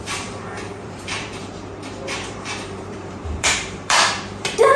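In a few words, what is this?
clapping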